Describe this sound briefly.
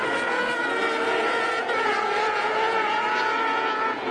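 Several kartcross buggies racing, their high-revving motorcycle engines overlapping and rising and falling in pitch as they work around the dirt track.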